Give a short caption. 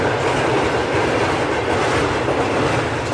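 Commuter train running along the tracks.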